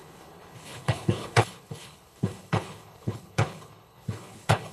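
Stiff wire grill brush scrubbing a pellet grill's metal cooking grate in short, sharp strokes, two or three a second, each with a knock of the brush against the bars. The strokes start about a second in.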